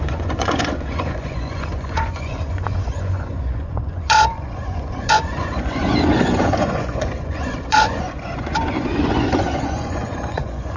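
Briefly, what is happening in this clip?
Electric Traxxas Mudboss RC dirt-oval car running on loose dirt.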